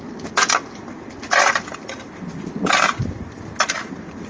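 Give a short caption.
Steel spade scraping across wet concrete paving slabs as loose soil is scooped up and shovelled back into a planting hole.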